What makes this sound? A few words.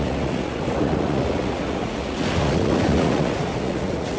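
water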